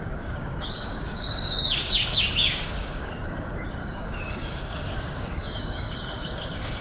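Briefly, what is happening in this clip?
Shallow stream running over rocks, a steady rushing of water.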